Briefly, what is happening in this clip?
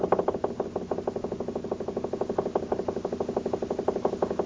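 A fast run of evenly spaced percussive strikes.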